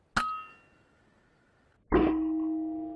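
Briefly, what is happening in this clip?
Three sharp shots from a suppressed .22 PCP air rifle, each with a metallic clang and ring.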